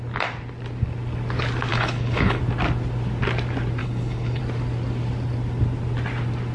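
Clear plastic dog cone (Elizabethan collar) being unsnapped and pulled off: a sharp snap about half a second in, then a few seconds of plastic scraping and rustling as it slides free, over a steady low hum.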